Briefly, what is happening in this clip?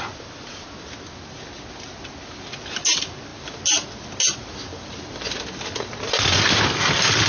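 Parts of a disassembled Sony DVP-NS530 DVD player clicking and rattling as they are handled and set down on a workbench: the circuit boards, the plastic disc loader and the front panel. The clatter is dense for most of the first two-thirds, pauses, gives a few sharp clicks.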